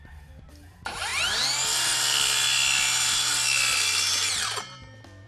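Lotus 18 V cordless circular saw spinning up about a second in, cutting through a small piece of plywood, then winding down with a falling whine after about four seconds.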